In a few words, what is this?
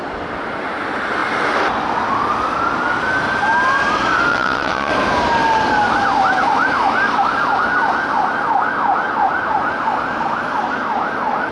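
siren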